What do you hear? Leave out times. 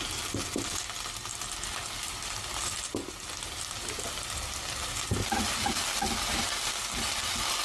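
Sliced onions frying in olive oil in a nonstick pan.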